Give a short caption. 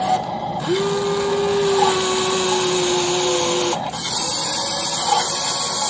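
The electric gear motors of a WLtoys 16800 RC metal excavator whining as it slews and works its boom and bucket.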